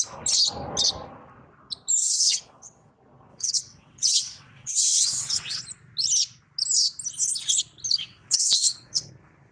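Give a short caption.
Baby macaque crying.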